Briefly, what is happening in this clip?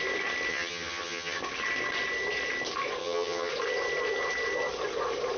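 Hot butter-and-sugar toffee sizzling and bubbling hard in a pot as vanilla is poured in and stirred.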